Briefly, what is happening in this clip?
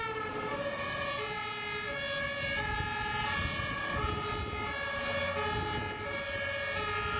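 A German fire engine's two-tone siren (Martinshorn) sounding, alternating steadily between two notes.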